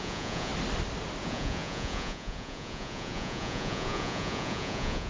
Hurricane Sandy, Fort Greene, Brooklyn, NY, USA - Hurricane Sandy
Hurricane Sandy, Brooklyn, New York. Corner of Fulton and Clermont Ave. 8:22 PM, 29 October, 2012. Wind in leaves of trees, sirens, wind whistling through buildings and wires. Metal clanking.
29 October 2012